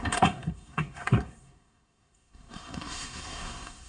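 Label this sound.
tapping objects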